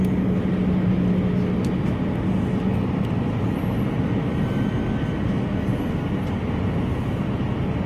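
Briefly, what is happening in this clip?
Jet engine and airflow noise inside the cabin of an S7 Airbus A319 during descent: a steady rush with a low engine hum.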